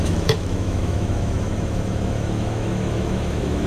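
Road traffic going by, a steady low rumble, with two short sharp clicks about half a second in.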